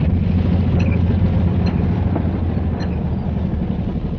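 Narrow-gauge diesel railcar's power unit running as it rolls slowly into the station: a steady low rumble with a few sharp clanks from its coupling rods.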